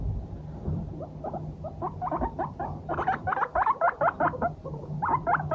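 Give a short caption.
Guinea pig chutting while it walks.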